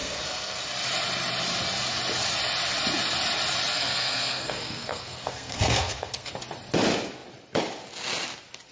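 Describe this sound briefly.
Consumer ground fireworks: a fountain hissing steadily.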